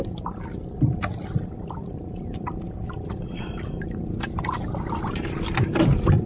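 Water lapping against a small outrigger boat's hull, with scattered light clicks and a few louder knocks from pliers and a metal jig as a hooked fish is unhooked in the fish hold.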